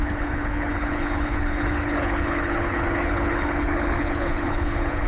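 Jet engines of an Airbus Beluga A300-600ST running steadily: an even rushing noise with a constant low hum underneath.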